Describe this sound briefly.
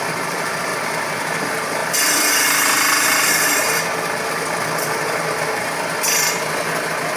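Homemade table saw running, its blade cutting into a board held on end to form a tenon.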